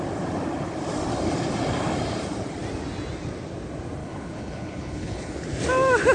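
Baltic Sea surf washing steadily onto the beach, with wind on the microphone. A short, high-pitched call comes in near the end.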